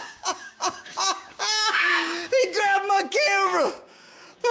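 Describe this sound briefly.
Chihuahua growling protectively over a T-bone steak bone he is chewing.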